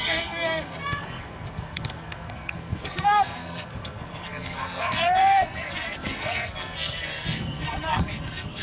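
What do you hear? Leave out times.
Shouts and calls from youth soccer players and sideline spectators, a scatter of short overlapping voices.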